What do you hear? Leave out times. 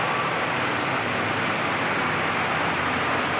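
Peterson 1700D horizontal grinder running under load, grinding waste wood with a steady loud mechanical din over a low engine hum.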